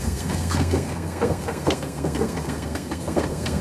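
Footsteps and scattered knocks of a group moving through a stage set, over a steady low hum.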